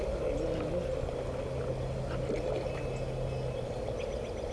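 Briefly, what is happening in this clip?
Water gurgling and lapping along a kayak's hull as a steady low rush, with scattered small clicks and knocks from the rod and reel while a bass is reeled in.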